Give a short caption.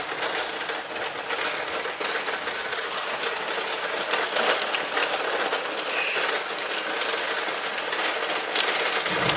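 Heavy thunderstorm rain falling steadily, a dense hiss full of tiny drop impacts.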